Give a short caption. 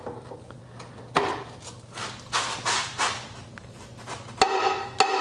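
Bottom bracket tool and long breaker bar clicking and knocking against the frame's bottom bracket while it is strained against a stuck bottom bracket that has not yet broken free.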